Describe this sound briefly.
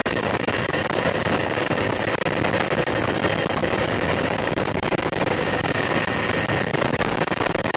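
Helicopter in flight heard from inside the cabin: steady engine and rotor noise with a faint steady whine running through it.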